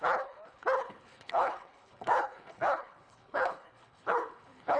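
German shepherd barking in a steady run of eight loud barks, about one and a half a second, at the closed end of a search-and-rescue training barrel: a trained bark alert signalling a find.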